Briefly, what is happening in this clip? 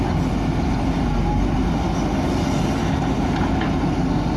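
JCB 3DX backhoe loader's diesel engine running steadily under load as the hydraulic arm digs soil and swings it into a tipper truck. There is a sharp knock now and then.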